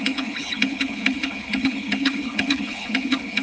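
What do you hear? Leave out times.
Artillery Sidewinder X2 3D printer printing a PLA part, quietly: a wavering low hum and a steady high whine, with rapid irregular ticking as the print head moves.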